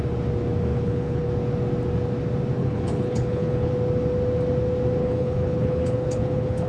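A steady hum at one pitch over a low background rumble, with a few faint clicks about three seconds in and again near the end.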